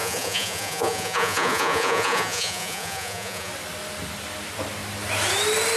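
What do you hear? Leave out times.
Electric woodworking power tools.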